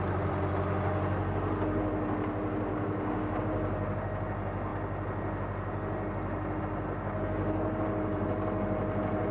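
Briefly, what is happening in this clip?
Ursus tractor's diesel engine running steadily under load while pulling a plough through the field.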